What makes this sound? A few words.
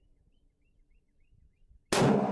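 rifle shot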